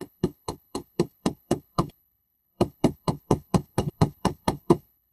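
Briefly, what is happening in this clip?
Small hammer tapping rapidly on a die-cast Dinky Toys Coles mobile crane, peening over a rivet.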